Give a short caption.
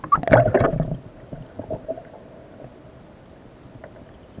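Sea water splashing and sloshing against a waterproof camera housing at the surface, with irregular knocks and gurgles.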